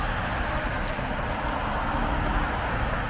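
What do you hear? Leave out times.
Steady city street traffic noise of passing cars and other vehicles.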